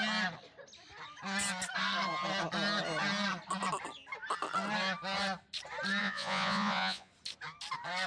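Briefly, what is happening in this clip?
A small flock of white domestic geese honking over and over, harsh calls following one another with only short breaks.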